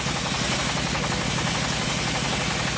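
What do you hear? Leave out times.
Homemade bandsaw running steadily while its blade cuts lengthwise through a teak log.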